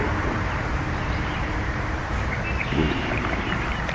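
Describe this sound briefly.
A hooked eel splashing at the water's surface beside a small boat.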